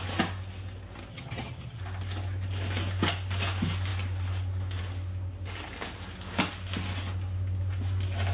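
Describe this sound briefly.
Packaging being handled during an unboxing: irregular clicks, taps and scrapes of cardboard and stiff foam packing, over a steady low hum.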